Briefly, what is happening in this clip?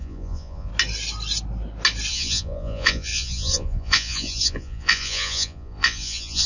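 A hand-held sharpening stone stroked along the edge of a steel sword blade in a series of short scraping strokes.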